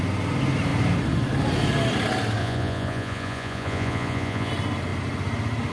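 Low, steady engine rumble, like a vehicle running, that swells briefly about one to two seconds in.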